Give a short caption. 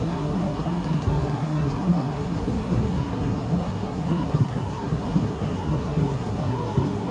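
Semi truck driving at highway speed, heard from inside the cab: the steady drone of its diesel engine over a constant low rumble of road and wind noise.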